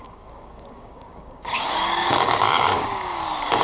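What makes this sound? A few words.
model engine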